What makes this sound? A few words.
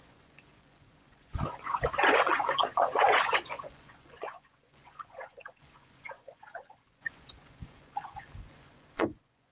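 water splashing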